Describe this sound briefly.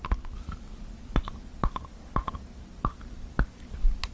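A person biting their fingernails: a string of sharp, irregular clicks as the teeth snap through nail, with softer clicks between them.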